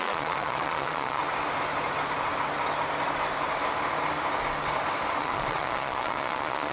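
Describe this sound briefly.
Truck engine and fuel-dispensing pump running steadily while fuel is metered out of a military fuel tanker.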